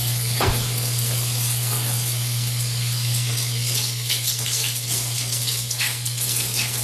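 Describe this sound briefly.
Handheld shower head spraying water onto hair and into a bathtub as bleach is rinsed out, a steady hiss with irregular splashes and a steady low hum beneath.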